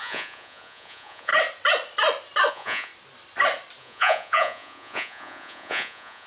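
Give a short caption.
H'Mong bobtail dogs giving short, sharp barks and yips in quick clusters of several at a time as one snaps at the other.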